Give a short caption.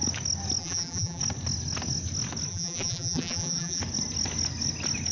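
An insect chorus chirping steadily in a high, rapidly pulsing trill, over a low rumble with the scattered scuffs of footsteps.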